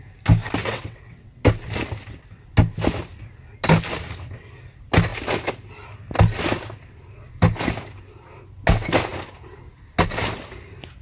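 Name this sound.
striking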